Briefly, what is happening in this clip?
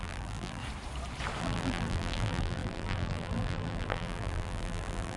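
Wind buffeting the camera's microphone: a steady, uneven low rumble, with faint street and park ambience underneath.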